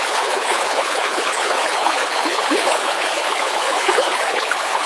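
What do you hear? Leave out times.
Mountain stream rushing over rock ledges in whitewater rapids: a steady rush of water with many small splashes, and no deep rumble.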